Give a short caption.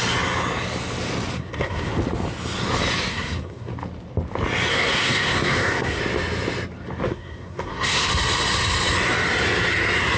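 A vinyl inflatable globe being blown up by mouth.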